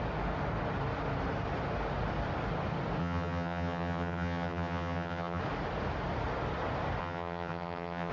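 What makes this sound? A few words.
traffic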